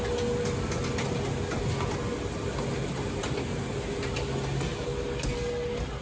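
Escalator running: a steady machine hum with a low drone and a fainter higher tone, with scattered light clicks. There is one sharp knock about five and a half seconds in, as the rider steps off onto the landing.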